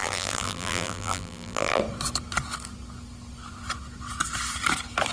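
A small paperboard box being opened by hand: faint scraping and rustling of the card as the flap is lifted and the inner tray slid out, broken by a few sharp clicks and taps, the loudest about one and a half seconds in, with more taps near the end.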